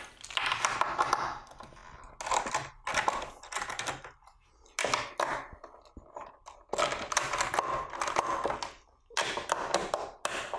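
Socket ratchet wrench clicking in repeated bursts as the nuts on the crosscut sled's fence bolts are loosened.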